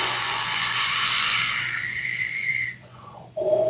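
A vocalised wind effect: a long breathy whoosh blown into the microphone for about three seconds, fading slightly. After a short gap it is followed near the end by a brief steady tone.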